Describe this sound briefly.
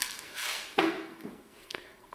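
Scattered clicks, knocks and rustles of a cordless Ryobi 18V work light being handled and set in place.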